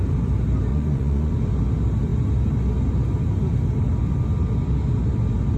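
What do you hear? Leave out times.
Steady, loud drone of a high-wing turboprop airliner's engines and propellers heard inside the cabin, deep and unchanging, with a faint steady whine on top.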